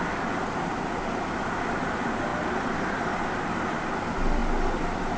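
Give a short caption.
Steady background noise picked up by the microphone.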